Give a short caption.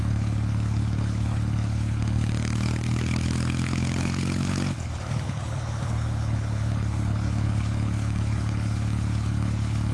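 Kawasaki W800 Street's air-cooled parallel-twin engine running through its stock exhaust while the bike rides along.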